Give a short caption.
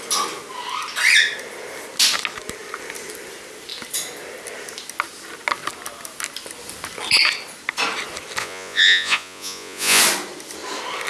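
Green-naped lorikeet at its wire cage and plastic toy.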